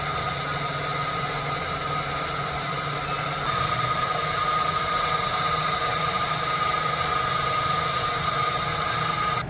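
Bridgeport milling machine running steadily, its spindle turning an edge finder, with a constant hum and whine. It gets slightly louder about three and a half seconds in.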